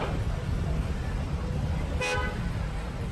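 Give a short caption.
Wind buffeting the microphone over street traffic, a steady low rumble.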